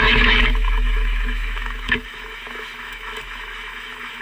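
Chamfering cutter grinding on the edge of a drilled hole in metal, a harsh cutting noise that stops about half a second in as the cut ends. The spindle motor keeps running with a low hum that fades, a click just after two seconds in, then a quieter steady machine hum.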